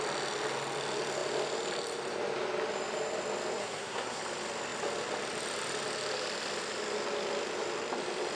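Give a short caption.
Komatsu PC210LC hydraulic excavator's diesel engine and hydraulics running under load as it works a gravel pile.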